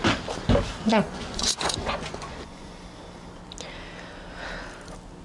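A few soft clicks and knocks of things being handled on a table over the first two seconds, then quiet room tone.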